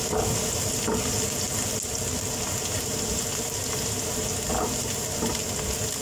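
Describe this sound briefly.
Chopped onion, ginger and garlic sizzling gently in a nonstick frying pan, stirred with a silicone spatula that gives a few light clicks against the pan. The aromatics are being sautéed until they brown and start to caramelize.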